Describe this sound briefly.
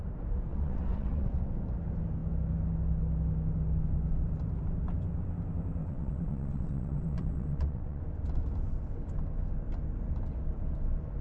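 Volvo FH 460 truck on the move: the steady drone of its 13-litre six-cylinder diesel engine with continuous road rumble and occasional faint ticks.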